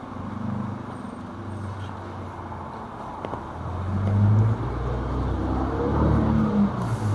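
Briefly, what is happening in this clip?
Road traffic on a wet city street: cars passing with a steady hiss of tyres on wet asphalt.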